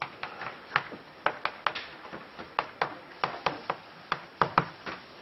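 Chalk tapping and scraping on a blackboard as Chinese characters are written: a faint run of short, sharp taps, irregularly spaced at about three a second.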